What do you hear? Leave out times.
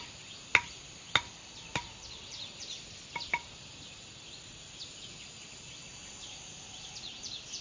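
Steady high-pitched chorus of insects.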